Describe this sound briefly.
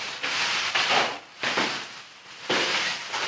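A microfiber applicator mop swishing in irregular strokes over wet concrete as liquid densifier is spread, with the hiss of a hand pump-up sprayer wetting the floor.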